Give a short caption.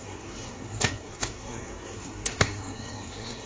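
Palms slapping and crushing a hot, layered wheat parotta on a griddle to loosen and open its layers.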